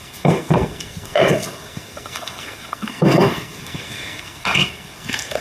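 Kitchen utensils knocking and clattering against pots and the stone counter in a handful of separate, short knocks with quiet gaps between.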